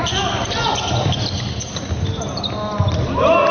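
Live basketball game sounds on a hardwood court: the ball dribbling, short sneaker squeaks, and players calling out, with one loud shout near the end.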